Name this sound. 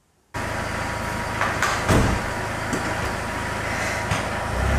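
car engine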